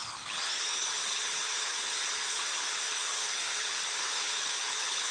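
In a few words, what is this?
electric drill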